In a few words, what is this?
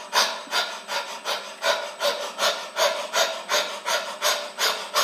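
panting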